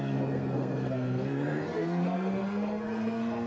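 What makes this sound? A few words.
race car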